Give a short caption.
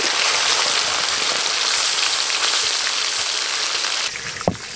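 Fish steaks frying in mustard oil in a steel karahi.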